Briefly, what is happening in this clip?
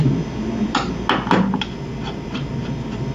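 Hand screwdriver turning screws out of a TV's sheet-metal bracket.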